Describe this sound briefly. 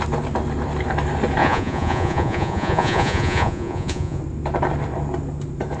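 Boar-bristle shaving brush whipping shaving cream into lather in a bowl. A faint, continuous swirling with occasional small clicks.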